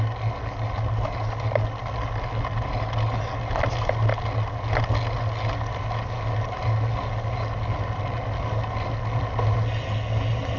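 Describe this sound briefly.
Cyclocross bike ridden over a bumpy grass course, picked up by a camera mounted on the rider or bike.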